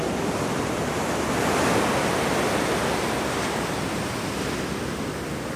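Ocean surf breaking and washing up the sand in a steady rush, swelling a little louder about one and a half seconds in.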